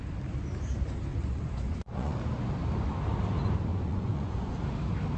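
Steady city street traffic noise with a low rumble. It drops out for an instant about one and a half seconds in.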